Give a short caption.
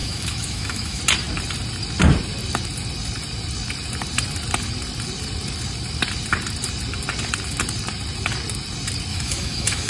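Burning brush pile crackling.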